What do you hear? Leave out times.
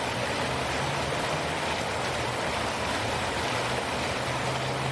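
Rain-swollen lake water pouring over a concrete spillway and weir into churning white water, a steady, loud rush of falling water.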